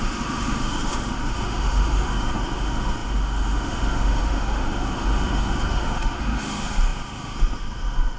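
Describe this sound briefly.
Small gasoline engine of an airless line-striping machine running steadily, with repeated low thumps mixed in.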